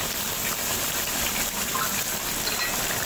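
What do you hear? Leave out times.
Curry paste frying in oil in an aluminium pot: a steady sizzle.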